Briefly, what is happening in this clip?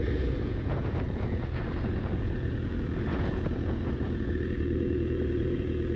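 Honda CBR1000RR inline-four engine running under way.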